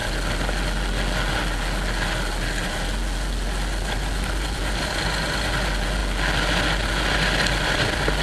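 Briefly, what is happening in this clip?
Off-road trail motorcycles riding along a rough lane, their engines running steadily.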